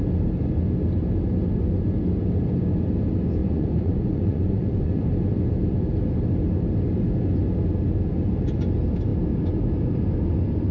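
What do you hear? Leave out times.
Cabin noise of an Airbus A321-211 in cruise: a steady low drone of airflow and its CFM56 jet engines, with a faint even hum and no changes.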